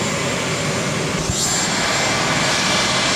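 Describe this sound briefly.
The four Pratt & Whitney TF33 (JT3D) turbofan engines of a Boeing VC-137C (707) are running at taxi power with a steady high whine.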